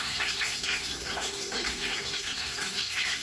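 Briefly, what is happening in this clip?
Freshly broiled fish sizzling in its foil wrap: a steady, fine crackling hiss with many tiny pops.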